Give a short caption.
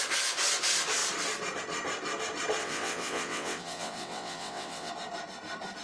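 An abrasive strip pulled rapidly back and forth around a wooden cleaver handle, shoe-shine style: a steady, fast rasping rub of sanding on wood.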